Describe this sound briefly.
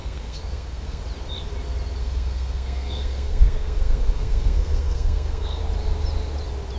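Ultralight spinning reel cranked steadily during a lure retrieve, a faint steady whir over low outdoor background noise, with a few faint, short bird chirps.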